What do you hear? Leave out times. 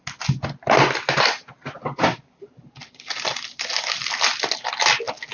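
Hockey card pack wrappers being torn open and crinkled by hand, in irregular crackling bursts with small clicks of handling.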